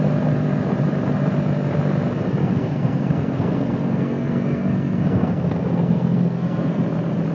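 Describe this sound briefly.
Honda CBR500R's 471 cc parallel-twin engine running under way, heard from a microphone in the rider's pocket.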